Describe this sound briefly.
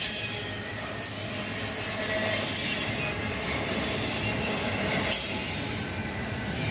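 Double-stack intermodal container train rolling past at close range: steel wheels on the well cars rumbling steadily over the rails, with a faint high wheel squeal.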